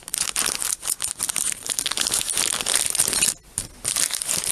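Plastic packaging crinkling and rustling as it is handled, a dense run of irregular crackles with a brief pause about three and a half seconds in.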